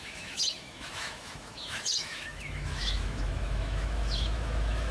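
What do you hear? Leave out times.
Small birds chirping and twittering in quick short calls, over a low rumble.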